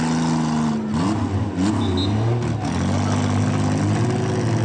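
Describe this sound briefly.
Several demolition-derby minivan engines revving hard against each other, their pitches swinging up and down again and again as the vans push and spin their wheels in the dirt.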